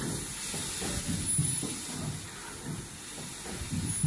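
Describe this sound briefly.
Automatic folding-mask production machine with valve welding running, a dense fast mechanical clatter with air hissing.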